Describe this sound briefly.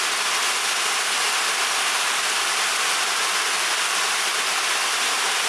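Shallow river water running fast over rocks and cobbles in a riffle, a steady, even rush with no change.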